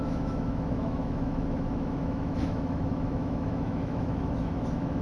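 Steady low hum and rumble inside an Osaka Metro Sennichimae Line subway car, with a few faint ticks.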